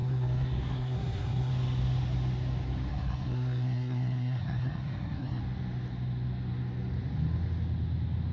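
Road traffic: a motor vehicle's engine running with a steady low drone, its pitch dropping a little about seven seconds in.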